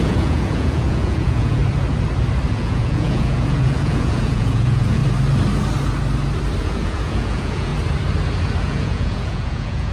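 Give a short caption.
Steady low rumble of motor vehicle noise.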